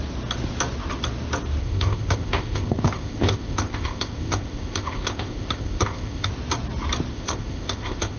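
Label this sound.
mantel clock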